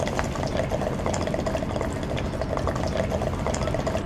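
Water bubbling fast and steadily in a coffee-mug water pipe as shisha smoke is drawn through it, starting just after the start and cutting off sharply at the end when the draw stops.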